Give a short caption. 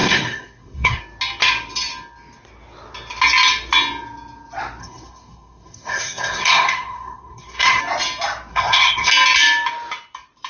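Yato YT-17311 3-tonne steel jack stand being lifted from its cardboard box and handled: metal clanks and clinks, some ringing briefly, with the locking pin's chain jingling, mixed with bursts of cardboard and plastic-wrap rustling.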